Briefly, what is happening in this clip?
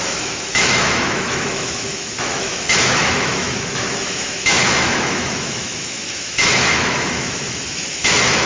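A 5-tonne fully hydraulic closed-die forging hammer striking a red-hot workpiece.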